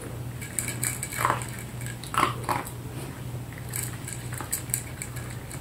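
Poodle eating from a plastic bowl: faint, irregular chewing and clicking sounds, spaced a second or so apart.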